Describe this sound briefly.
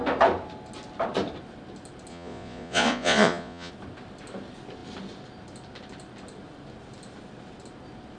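Clatter from a foosball table after a goal.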